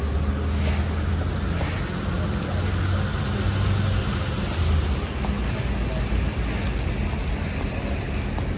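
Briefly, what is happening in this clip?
City street traffic: motor vehicles running and passing.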